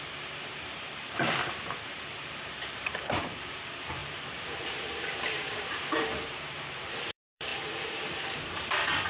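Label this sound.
frying food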